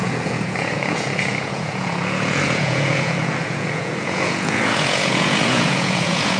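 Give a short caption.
Single-cylinder four-stroke sport ATV engine running steadily, its pitch shifting up and down a little.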